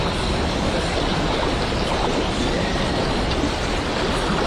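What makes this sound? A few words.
water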